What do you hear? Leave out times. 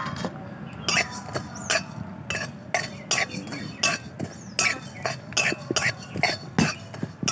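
Metal spatula scraping and knocking against an aluminium kadai while whole spices are dry-roasted in it.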